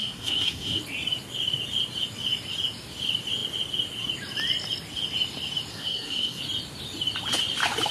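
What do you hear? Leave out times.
An insect chirping steadily in a fast, even, high-pitched pulse, with a few faint clicks over it.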